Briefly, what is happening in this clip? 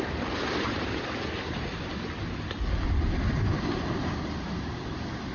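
Ocean surf washing continuously.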